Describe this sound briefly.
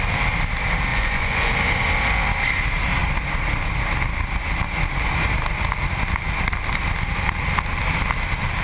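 Subaru WRX STi at track speed heard from a front-bumper camera.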